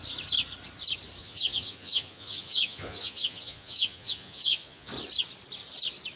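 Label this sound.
bird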